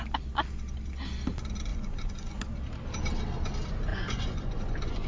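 Vehicle driving slowly over a rough, muddy dirt track, heard from inside the cab: a steady low rumble with frequent rattles and clicks from the cabin as it bounces.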